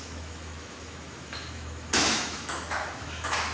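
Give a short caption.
Table tennis ball clicking off the paddles and the table.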